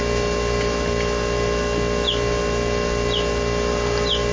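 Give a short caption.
17-day-old Barred Rock chicks peeping: short, high cheeps scattered all through, a few in quick pairs, over a steady hum.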